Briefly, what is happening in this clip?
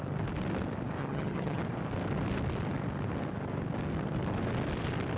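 Royal Enfield motorcycle riding along, its engine running under heavy wind buffeting on the microphone.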